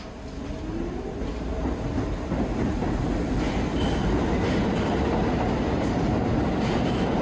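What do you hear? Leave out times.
New York City subway train moving along the platform, its wheels clattering over the rail joints.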